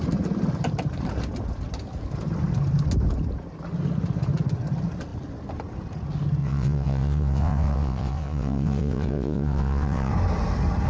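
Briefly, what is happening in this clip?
Boat motor running at sea, with wind rumbling on the microphone and the sound swelling and easing unevenly, and a few sharp knocks.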